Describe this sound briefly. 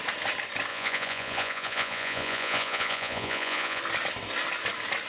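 Electric hand mixer running steadily, its beaters whisking a cream cheese and sugar batter in a glass bowl while eggs are added one at a time.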